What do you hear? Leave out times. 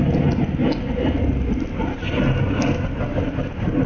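Inside a moving bus: a low engine drone with road noise and cabin rattles.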